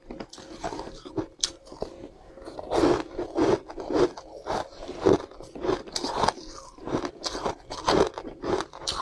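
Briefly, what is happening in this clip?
Ice being bitten and chewed close to the microphone: a dense run of sharp, crisp crunches and cracks, with a couple of brief lulls.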